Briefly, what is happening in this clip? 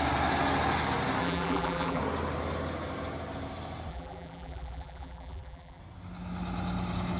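Big diesel truck tractors driving slowly past in a parade line.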